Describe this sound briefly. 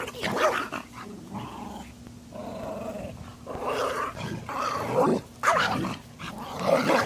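A Yorkshire terrier and a husky growling and barking at each other as they fight.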